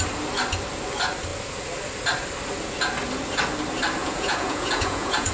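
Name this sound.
engine clicks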